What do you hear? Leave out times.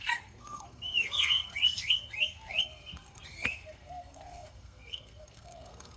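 A group of Alexandrine parakeets calling: many short, harsh chirps and screeches overlapping one another.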